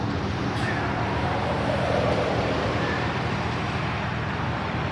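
Steady road traffic noise with a car passing on the road, swelling about halfway through.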